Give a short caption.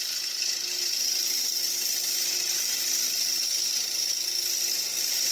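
Wood lathe spinning a mahogany bowl, with a tool held against the turning wood making a steady hissing cut over the lathe's low motor hum.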